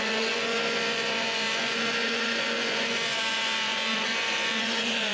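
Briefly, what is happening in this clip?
Electric power saw cutting wood baseboard trim, making a freehand 45-degree angle cut.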